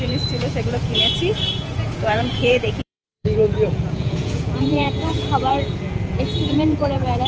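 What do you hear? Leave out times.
Talking over steady street and traffic noise, with short high-pitched tones sounding now and then.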